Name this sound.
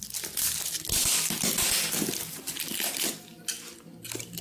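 plastic wrap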